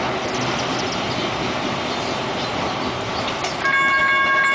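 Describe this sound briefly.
A freight train rumbles away down the track.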